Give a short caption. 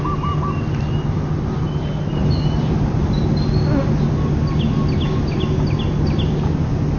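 Birds calling: repeated short, falling whistled notes, with a few quick trills in between, over a steady low hum.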